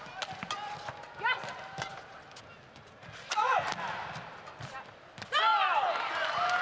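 Badminton rally: rackets striking the shuttlecock in quick sharp clicks, with shoes squeaking on the court. A little over halfway through the rally ends and the crowd cheers loudly as the home pair wins the point.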